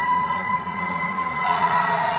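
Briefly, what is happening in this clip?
Several fire engine sirens wailing together in a city street, their slow rising and falling pitches overlapping, over a low rumble.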